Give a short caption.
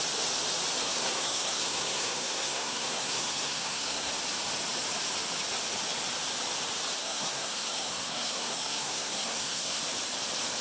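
Steady rush of a waterfall: white water pouring and cascading down a rock slide close by.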